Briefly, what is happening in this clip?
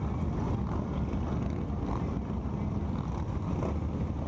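Cruiser motorcycle running at road speed in a group of motorcycles, its engine sound mixed with wind rush.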